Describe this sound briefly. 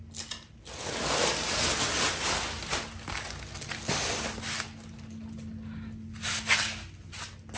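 Plastic shopping bag rustling and crinkling on and off as rubbish is picked up off the floor and put into it.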